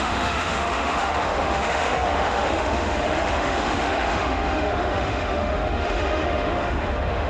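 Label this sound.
airplane engine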